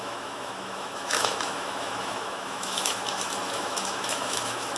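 Cloth and paper being handled: a short rustle about a second in, then light, irregular crinkling of paper sheets from about three seconds on, over steady room hiss and a low hum.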